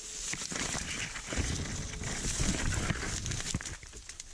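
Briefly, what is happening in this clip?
Dry reed stalks rustling, crackling and snapping as a person forces a way through a dense reed bed on foot, the stems scraping against clothing and the camera.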